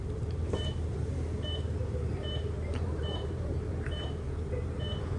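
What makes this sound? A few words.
patient monitor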